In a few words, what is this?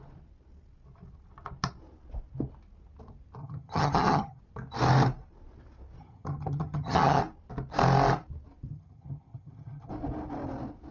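cordless drill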